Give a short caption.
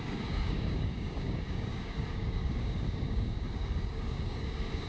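Claas Lexion 770 TT tracked combine harvester cutting wheat, its engine and threshing machinery running steadily, with a thin steady high whine. Wind rumbles on the microphone.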